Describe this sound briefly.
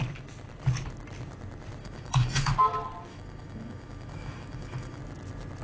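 Scattered keystrokes and clicks at a computer keyboard and mouse, a few at a time with pauses between them.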